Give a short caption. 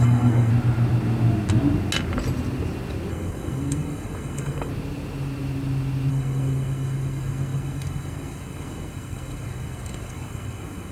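Light metallic clicks and taps of small steel parts being handled and fitted together on a wooden bench.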